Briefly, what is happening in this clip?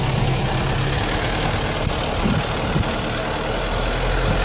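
An Audi quattro's engine running as the car pushes through deep snow.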